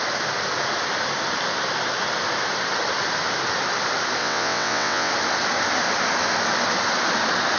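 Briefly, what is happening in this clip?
Small waterfall pouring down a rock chute into a pool: a steady rush of falling water.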